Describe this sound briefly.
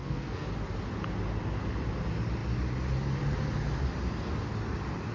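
Street traffic on a wet road: a steady hiss of tyres on wet asphalt, with the hum of passing engines swelling and fading several times.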